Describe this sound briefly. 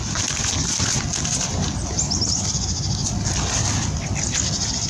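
Crackling and rustling of dry straw and grass being handled.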